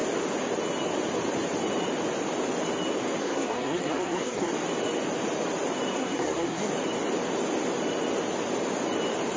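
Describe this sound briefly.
Waterfall plunging into a rock pool: a steady, unbroken rush of falling water. Over it runs a steady high-pitched cicada drone.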